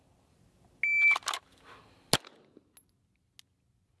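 A shot timer beeps once, then there are short clicks as the pistol is drawn from the holster. About 1.3 seconds after the beep comes a single shot from an Atlas Gunworks Athena Tactical 2011 pistol.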